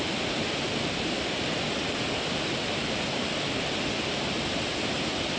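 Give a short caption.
Small mountain-stream waterfall pouring into a plunge pool close by: a steady, even rush of falling water.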